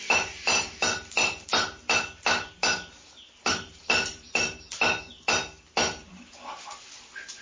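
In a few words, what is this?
hammer on anvil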